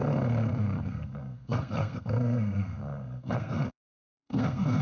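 Yellow Labrador-type dog growling with bared teeth in long, low, rough rumbles as a cat rubs against it. The growl breaks off completely for about half a second near the end, then resumes.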